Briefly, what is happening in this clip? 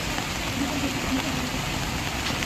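Heavy monsoon rain falling, a steady even hiss, with faint voices in the background.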